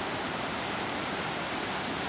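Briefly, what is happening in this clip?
Fox River spilling over a low dam at normal flow: a steady, even rush of water tumbling over the crest and churning white below.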